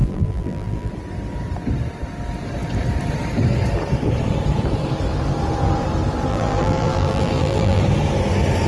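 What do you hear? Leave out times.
Steady outdoor rumble of wind on the microphone.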